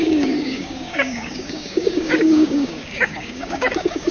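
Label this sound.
pigeon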